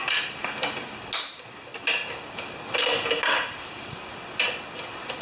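Half-inch socket ratchet clicking in short, irregular strokes as it tightens the cylinder head bolts beside the muffler on a Briggs & Stratton Quantum lawnmower engine.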